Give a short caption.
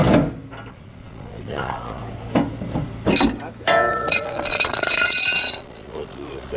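Steel tow hooks and chain clinking and knocking as they are unhooked from a car's front wheel area. A few sharp knocks come first.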